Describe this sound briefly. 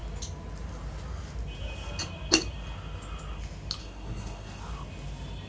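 A metal fork clinking against a ceramic plate as it spears pasta: a few sharp clinks.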